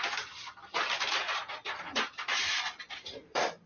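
Rustling of a sheet of paper being handled and put up against a wall, in a series of uneven bursts, with one sharp tap about three and a half seconds in.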